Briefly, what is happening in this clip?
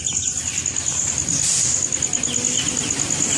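Ducklings peeping softly over a high insect trill that pulses rapidly.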